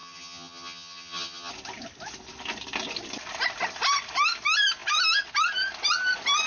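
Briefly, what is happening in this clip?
Tap water running into a metal basin while puppies are washed in it, with small splashes.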